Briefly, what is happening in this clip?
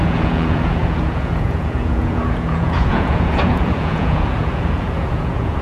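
Diesel engine of heavy demolition machinery running steadily, with several short knocks scattered over it.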